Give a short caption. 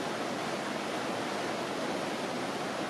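Whitewater rapids rushing steadily.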